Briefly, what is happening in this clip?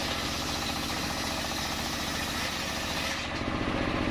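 Engine-driven homemade circular saw bench ripping a coconut-wood log.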